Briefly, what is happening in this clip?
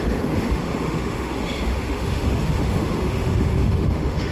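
Ocean surf washing steadily onto a sandy beach, with wind buffeting the microphone.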